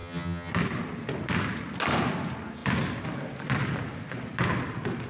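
A basketball being dribbled on a hardwood gym floor: a string of sharp bounces, roughly one every half second to second, echoing in the hall, with a few short sneaker squeaks.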